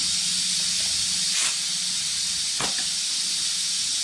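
Steady high hiss of outdoor background noise, broken by two short clicks a little over a second apart near the middle. The first click is the louder.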